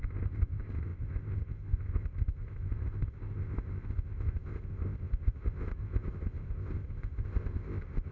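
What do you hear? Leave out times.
ATV (quad) engine running steadily while riding a dirt trail, heard from a camera mounted on its front rack, with a constant low rumble.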